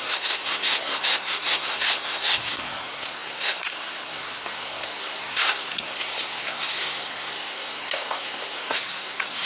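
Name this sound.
hand saw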